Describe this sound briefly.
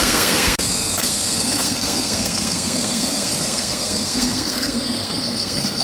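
Insects chirping in fast, evenly pulsed high trills over an outdoor hiss, the background changing abruptly several times.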